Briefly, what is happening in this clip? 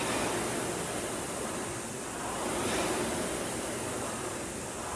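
Concept2 indoor rower's air-resistance flywheel whooshing in time with the strokes.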